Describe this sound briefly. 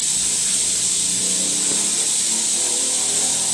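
A steady high-pitched hiss.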